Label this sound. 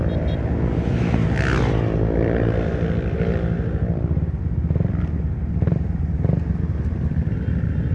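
motorcycle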